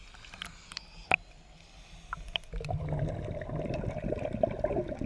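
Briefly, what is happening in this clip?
Scuba divers' exhaled breath bubbling out of their regulators, heard muffled underwater through the camera housing.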